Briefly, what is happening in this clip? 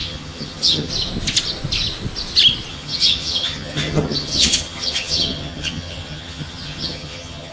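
Small birds chirping outdoors: many short, high chirps scattered throughout.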